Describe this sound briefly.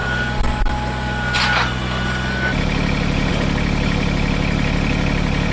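Kubota BX23S compact tractor's three-cylinder diesel engine running steadily as the loader works.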